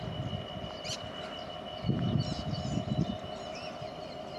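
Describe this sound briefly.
Birds chirping and calling in short scattered notes over a steady background hum.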